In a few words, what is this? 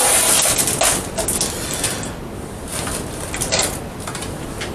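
plastic film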